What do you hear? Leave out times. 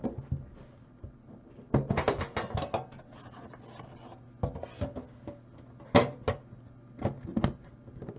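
A sealed trading-card hobby box being unwrapped and opened.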